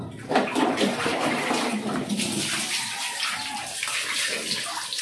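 Water running and splashing, starting about half a second in and going on steadily until it fades near the end.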